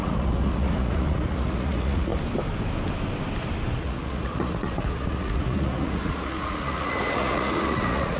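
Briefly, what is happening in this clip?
Oxelo kick scooter's wheels rolling over stone paving slabs, a steady low rumble with scattered clicks, under street traffic noise.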